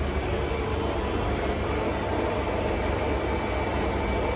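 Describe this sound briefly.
Refrigeration condensing unit of a stainless bulk milk cooling tank running: a steady mechanical hum with a faint constant high tone, unchanging throughout.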